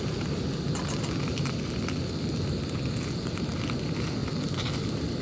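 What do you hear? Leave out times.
French toast frying in a pan over a camping gas burner: the burner's flame runs steadily underneath, with scattered faint crackles and sizzles from the toast in the pan.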